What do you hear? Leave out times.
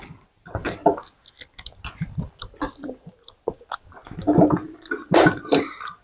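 Children chewing noodles close to the microphone.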